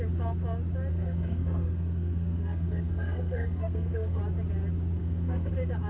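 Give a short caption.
Steady low drone of a turboprop airliner's engines and propellers heard inside the passenger cabin in cruise.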